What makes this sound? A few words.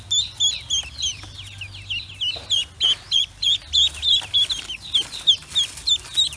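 duckling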